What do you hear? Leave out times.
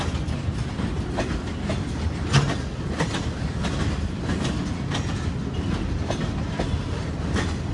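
Freight train boxcars rolling past.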